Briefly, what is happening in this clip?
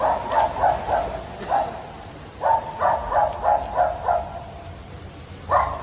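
A dog barking in quick runs of short barks.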